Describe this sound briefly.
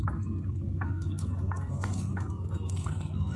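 Smouldering straw fire crackling faintly as fish roast over it on sticks.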